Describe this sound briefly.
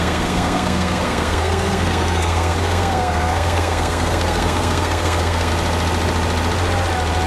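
International Harvester farm tractor engine running steadily while its front loader bucket digs into a manure pile.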